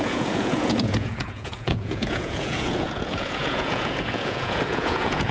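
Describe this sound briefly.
Skateboard wheels rolling over concrete with a steady rough rumble, broken by a few sharp clacks of the board popping and landing on ledges and ramps. The sound breaks off abruptly a few times between clips.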